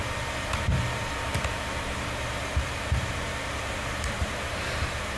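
Scattered computer mouse clicks and a couple of light desk knocks over a steady room hiss.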